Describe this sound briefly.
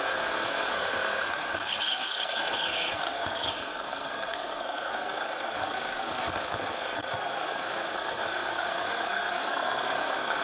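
Rental go-kart's engine running hard on track, its revs rising and falling with the throttle through the corners and straights.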